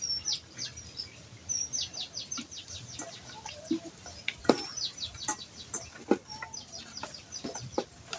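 Birds calling faintly in runs of quick, high, repeated notes, several runs in a row. Scattered soft knocks sound among them.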